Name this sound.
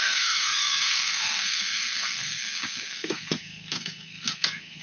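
electric drill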